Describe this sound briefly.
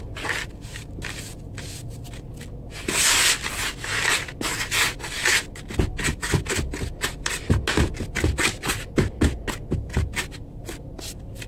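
Gritty crushed-concrete sand crunching and rasping as hands squeeze, rub and crumble it in a plastic bucket, in irregular handfuls.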